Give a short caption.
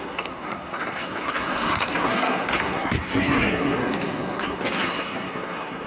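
Hockey skates scraping and carving on rink ice, with two sharp cracks of stick and puck.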